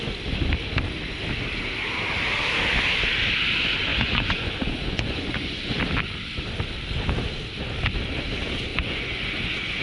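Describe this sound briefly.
Wind buffeting the microphone of a camera on a road bike moving at about 40 km/h, a steady rumbling rush throughout.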